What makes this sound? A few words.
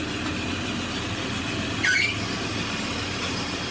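boring machine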